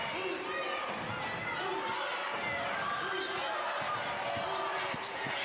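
Basketball dribbled on a hardwood court, its bounces heard over the steady murmur of arena crowd voices and players calling out.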